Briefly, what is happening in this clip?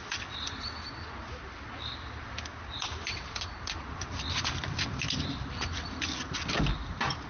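A few light clicks and taps.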